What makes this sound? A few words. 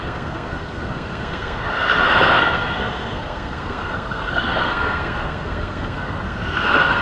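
water lapping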